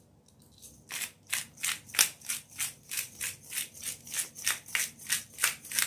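Hand pepper mill grinding black pepper: a regular run of grinding twists, about three or four a second, starting about a second in.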